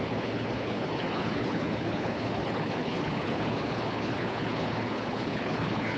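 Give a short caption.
Steady city street ambience: a continuous, even wash of traffic and street noise with no single sound standing out.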